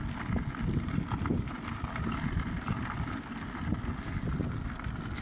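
Wind buffeting the microphone of an electric scooter riding along a park path, with a low rumble and irregular small rattles and knocks as it runs over the bumps.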